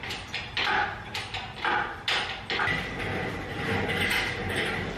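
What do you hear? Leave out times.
Metal clanks and clicks from a hydraulic engine hoist and its lifting chain as an engine is hoisted and moved.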